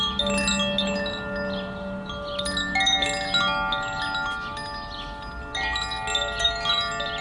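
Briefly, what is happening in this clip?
Koshi chimes ringing continuously, their small strikers tinkling against the tuned rods so that many clear bell-like tones overlap and sustain.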